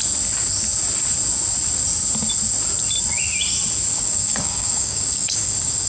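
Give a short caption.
Steady high-pitched drone of insects.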